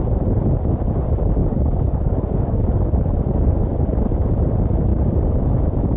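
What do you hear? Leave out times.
Steady road and wind noise from a car driving along, an even low rumble that holds at the same level throughout.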